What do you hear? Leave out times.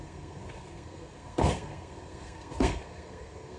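Hollow knocks and thumps of a padded divider insert being handled and set down into a hard plastic case, five in all.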